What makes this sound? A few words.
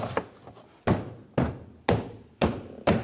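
door panel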